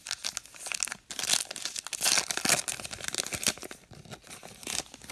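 Baseball card pack wrapper being torn open and crinkled by hand, a dense irregular crackle that is loudest about two to three seconds in and dies away near the end.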